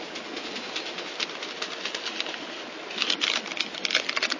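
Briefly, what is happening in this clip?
A metal spoon clinking rapidly against a cup while stirring instant coffee, in two bouts of quick irregular clinks with a pause between them.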